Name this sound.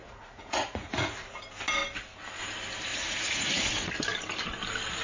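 water tap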